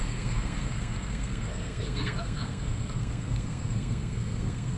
永安漁港, Xinwu Dist., Taoyuan City - Late at the fishing port
Late at the fishing port, traffic sound, Binaural recordings, Sony PCM D100+ Soundman OKM II